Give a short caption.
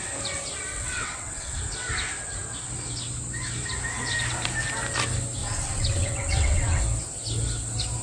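Rooster crowing several times.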